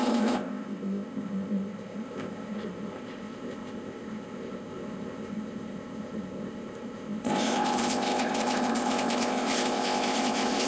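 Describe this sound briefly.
Stick (arc) welding with a stainless steel rod: the arc crackles and hisses in two runs.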